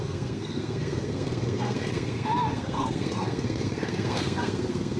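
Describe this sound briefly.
People's voices talking over the steady drone of motorbike engines in street traffic.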